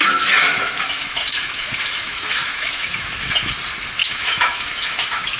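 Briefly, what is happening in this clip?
Burning charcoal briquettes crackling and hissing. Loud clatters and metal knocks come as the hot coals are tipped from a chimney starter into the grill and pushed around with tongs.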